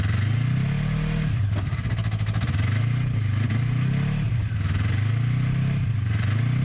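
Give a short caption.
Snowmobile engines idling.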